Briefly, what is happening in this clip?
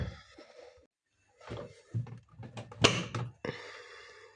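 Bedding being pushed into the drum of a front-loading washing machine with soft thumps and rustling.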